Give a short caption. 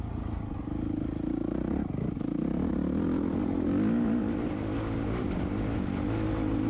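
Enduro dirt bike engine under hard throttle, its pitch rising and falling over and over as the rider accelerates and shifts.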